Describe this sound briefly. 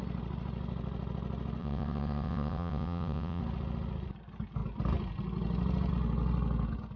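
Vincent 1000cc V-twin motorcycle engine with an open straight-through exhaust, heard from the rider's seat while riding.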